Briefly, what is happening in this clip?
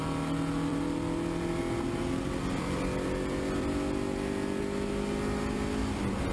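Spec Miata's 1.6-litre four-cylinder engine heard from inside the cockpit under hard track driving.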